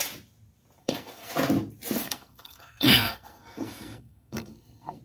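A string of short, soft scuffs and rustles at irregular intervals: handling noise as a handheld phone camera is moved about under a car.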